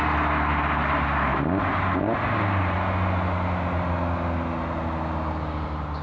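Toyota AE86 Corolla's four-cylinder engine running steadily under road noise, with two short rising revs about two seconds in. It then fades gradually away.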